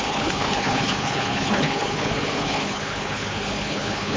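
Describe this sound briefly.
Kioti compact tractor's diesel engine running steadily while its front loader backfills a post hole, with scattered sharp knocks from the loader bucket and falling dirt and rocks.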